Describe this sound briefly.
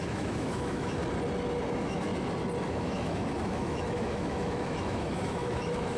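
Freight cars rolling past close by: a loud, steady rumble of steel wheels on the rails, with thin wheel squeal coming and going.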